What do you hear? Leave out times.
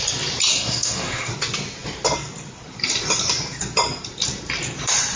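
Eating sounds: chewing and smacking on a pork chop, with irregular sharp clicks of a fork against a plate.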